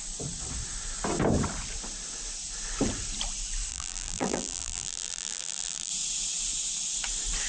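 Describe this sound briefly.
A few irregular hollow knocks and thumps from a small aluminium jon boat on the water.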